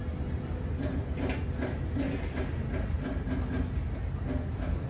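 A machine running in the background: a steady low hum with a regular clacking about two to three times a second.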